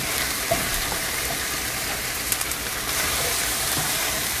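Diced zucchini, yellow squash, corn and chicken sizzling in a hot wok with a steady hiss, stirred with a wooden spatula that ticks against the pan a few times. The sizzle grows a little louder about three seconds in.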